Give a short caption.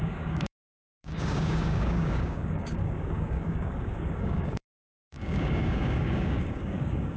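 Airliner cabin noise in flight.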